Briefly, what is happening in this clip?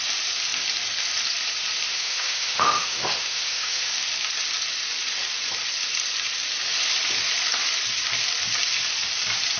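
Sliced onion half-rings frying in a little oil in a frying pan, a steady sizzling hiss.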